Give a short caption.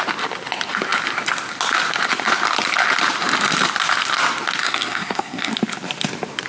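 Crinkling of a clear plastic candy packet and a folded paper leaflet as they are handled, pulled out of a plastic surprise egg and unfolded.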